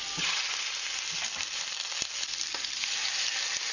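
Saffron-marinated chicken drumsticks sizzling in hot oil and butter in a stainless steel pan as more pieces are laid in; the sizzle grows louder about half a second in. A few light knocks come through near the middle.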